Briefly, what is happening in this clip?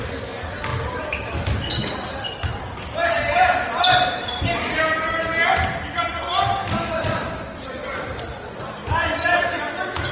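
A basketball being dribbled on a hardwood gym floor, with repeated sharp bounces ringing in a large hall, and voices talking and calling throughout.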